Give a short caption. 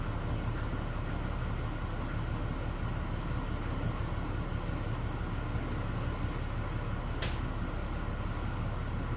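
A boat's engine running steadily as it cruises along a canal, a constant low hum.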